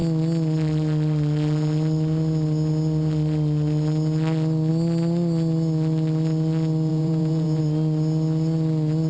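Quadcopter's electric motors and propellers heard from its onboard camera: a loud, steady pitched drone that rises and falls slightly in pitch, most noticeably about five seconds in.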